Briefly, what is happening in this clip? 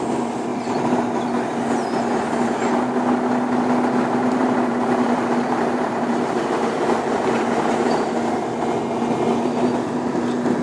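Excavator-mounted piling rig running steadily, its engine and hydraulics giving a constant hum, with no hammer blows yet.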